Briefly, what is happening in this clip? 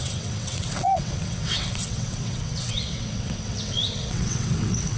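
Scattered rustles and crackles of dry leaf litter over a low steady rumble.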